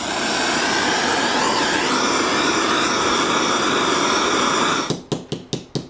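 Hand-held gas blowtorch flame hissing steadily while heating a small metal piece on a soldering block, cutting off about five seconds in. Then a small hammer taps rapidly, about six light strikes a second.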